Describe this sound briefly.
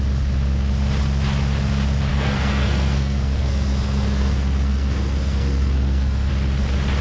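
Aircraft engine running steadily at constant power.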